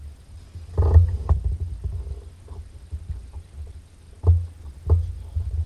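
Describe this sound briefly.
Knocks and bumps against a fishing kayak as the angler shifts in the seat and works the rod.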